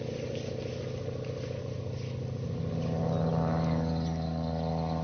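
An engine running steadily at an even pitch, getting a little louder about halfway through, with a light click at the start.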